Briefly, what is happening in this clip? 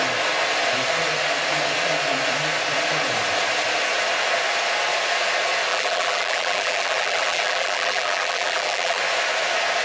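Large stadium crowd applauding and cheering in a steady, unbroken roar.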